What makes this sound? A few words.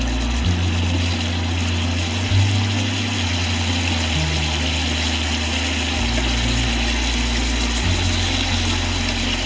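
frying meat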